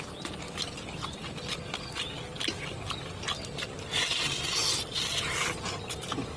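People eating grilled softshell turtle: chewing, and small clicks and scrapes as the meat and shell are pulled apart, with a stretch of breathy hissing about three and a half seconds in.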